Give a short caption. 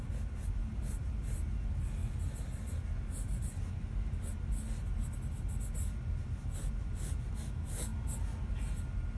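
Mechanical pencil sketching on sketchbook paper: many short strokes one after another, over a low steady background hum.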